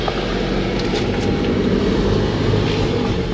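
Steady car noise heard from inside the cabin as the car runs at low speed, engine and road noise with no distinct events.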